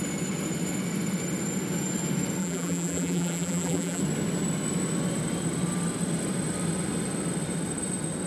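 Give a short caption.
DJI Phantom 4 Pro quadcopter's electric motors and propellers: a whine rising in pitch as they spin up.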